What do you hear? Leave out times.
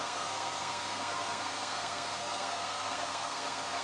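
The 1924 Alexanderson alternator and its drive running at operating speed for the SAQ transmission: a loud, steady mechanical whine and rush with several held tones that never change.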